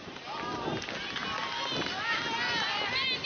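Several spectators shouting and cheering at once, high overlapping voices with no clear words. The shouts start about half a second in and grow louder and more crowded toward the end.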